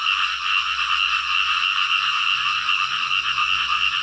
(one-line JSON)
{"title": "種瓜路, 埔里鎮桃米里 - Frogs sound", "date": "2015-06-11 04:11:00", "description": "Frogs chirping, Early morning\nZoom H2n MS+XY", "latitude": "23.94", "longitude": "120.92", "altitude": "503", "timezone": "Asia/Taipei"}